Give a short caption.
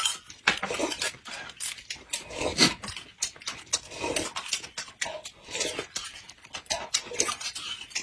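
Close-miked eating sounds: people slurping and chewing food spooned from glass cups, with metal spoons clicking against the glass, in many short, irregular strokes.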